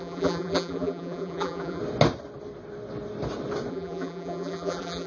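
Kitchen drawer opened and things handled: a few light knocks and clicks, with one sharp bang about two seconds in, over a steady appliance hum.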